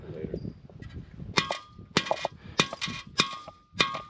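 Short-handled hammer driving a concrete anchor bolt through a galvanized steel bottom plate. Five sharp metal clangs at an even pace, about 0.6 s apart, starting about 1.3 s in, each blow ringing briefly.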